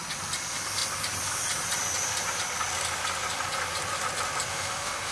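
00 gauge model trains running on the layout's track: a thin electric motor whine with regular clicking of wheels over rail joints, about three clicks a second.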